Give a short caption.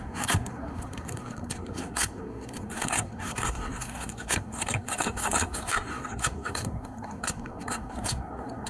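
Flat metal pry bar working under asphalt shingles, with irregular scraping and sharp clicks as the shingles are lifted loose around a pipe jack's flashing.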